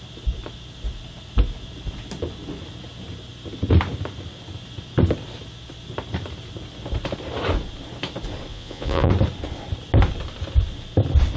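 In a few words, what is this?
handling noise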